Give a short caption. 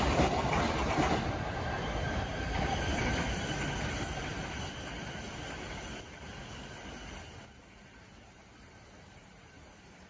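TWR 70-000 series electric train pulling out of the station. Its motors whine, rising in pitch as it gathers speed, over the rumble of its wheels on the track. The sound grows loud as the cars pass.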